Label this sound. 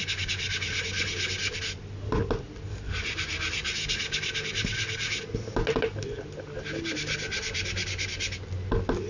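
blending brush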